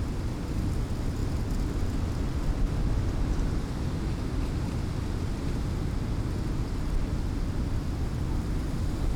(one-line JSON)
{"title": "groß neuendorf, oder: river bank - the city, the country & me: oak tree", "date": "2015-01-03 15:09:00", "description": "stormy afternoon, leaves of an old oak tree rustling in the wind, barking dog in the distance\nthe city, the country & me: january 3, 2015", "latitude": "52.71", "longitude": "14.40", "altitude": "7", "timezone": "Europe/Berlin"}